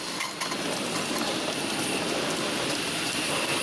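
Miniature 0-6-2 steam locomotive running along its track with a steady running noise, its wheels clicking sharply over rail joints: three clicks in the first second and another near the end.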